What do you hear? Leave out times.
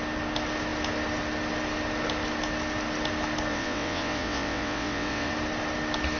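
Computer mouse button clicking while dragging to orbit the view: about nine sharp clicks, mostly in press-and-release pairs, over a steady low hum from the computer.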